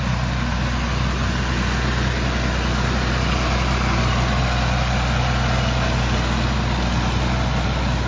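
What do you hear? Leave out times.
Massey Ferguson tractor engine running steadily under load as it pulls and drives a John Deere 330 round baler picking up hay from windrows, with the baler's machinery running along with it.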